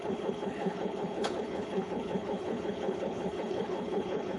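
Scania truck's diesel engine being cranked by its starter motor in hard frost: a steady starter whine over a rhythmic chugging of compression strokes, the engine catching weakly but not starting. The owner suspects the diesel fuel has gelled in the cold.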